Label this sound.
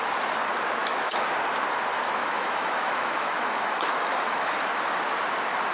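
ambient noise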